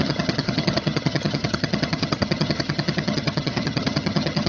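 Small engine idling: a rapid, even popping, more than ten pops a second, over a steady low hum.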